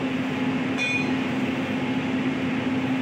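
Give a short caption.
WAG-9H three-phase electric locomotive running close by as it eases up to a coach for coupling, its machinery giving a steady loud hum.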